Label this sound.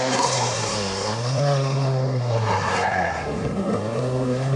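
rally car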